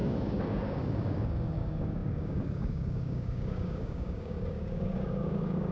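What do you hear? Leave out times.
Motorcycle engine heard from the rider's seat while riding, its pitch rising and falling again and again as the throttle is opened and closed and gears are changed.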